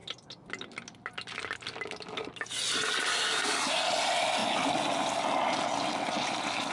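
Brisket sizzling in hot ghee in an Instant Pot on high sauté as the meat goes in to sear, a loud steady hiss that starts about two and a half seconds in. Before it, a few light clicks and rustles.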